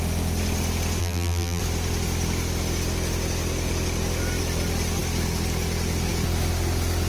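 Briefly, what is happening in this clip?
Multicrop thresher running steadily at working speed while dry crop stalks are fed into it by hand: a loud, even machine drone from the spinning threshing drum, fans and drive.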